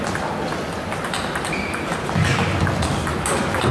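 Table tennis rally: the celluloid-type ball clicks sharply off the bats and the table in quick alternation, the hits coming faster in the second half, with a couple of low thuds near the end.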